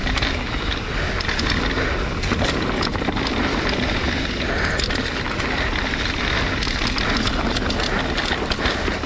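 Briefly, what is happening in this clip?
Mountain bike descending a dirt singletrack at speed: tyres running over dirt and roots, with steady knocks and rattles from the bike over the bumps. Wind buffets the microphone throughout.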